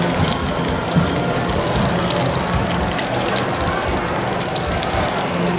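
Busy night-market ambience: a steady crackling hiss with many small scattered clicks and faint voices in the background.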